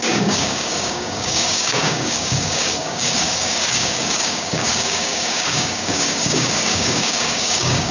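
Thin plastic bag rustling and crinkling as it is lifted and gathered up around rounds of rolled-out dough. Sharper crackles come about every two seconds.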